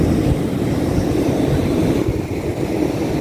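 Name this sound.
surf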